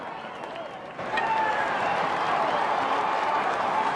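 A bat hitting a pitched baseball about a second in, sharp and short. Spectators then cheer, clap and shout, louder than before the hit.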